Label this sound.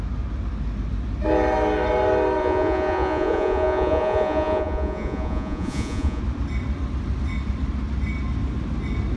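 train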